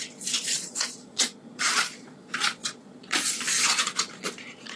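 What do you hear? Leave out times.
Packaging being handled and opened: irregular bursts of rustling and tearing, with a few sharper clicks.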